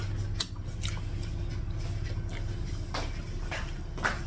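Close-miked chewing of a mouthful of char kway teow (fried flat rice noodles), with a handful of short wet mouth clicks and smacks over a steady low hum.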